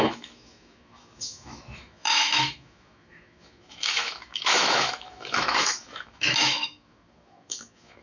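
A ceramic plate with a steel fork set down on a wooden table with a sharp clatter, followed by a series of short clinks and rustles as things are handled around it.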